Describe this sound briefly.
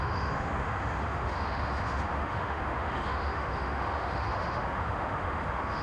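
Small woodland birds calling over a steady background rush.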